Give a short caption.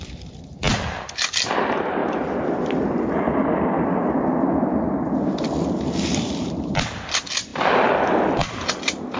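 Shotgun shots at passing ducks.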